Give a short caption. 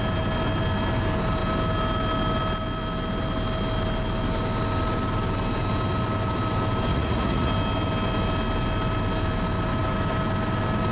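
Helicopter in level flight heard from inside its cabin: loud, steady rotor and engine noise, a low rumble with a steady whine over it.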